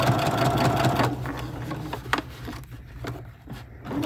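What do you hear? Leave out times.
Electric sewing machine stitching in three separate runs with pauses between. Each run's motor whine steps up in pitch as the machine picks up speed.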